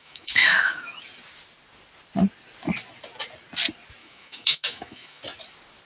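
A presenter's breath close to the microphone, then a scattering of about eight faint, irregular clicks and small mouth noises during a pause in speaking.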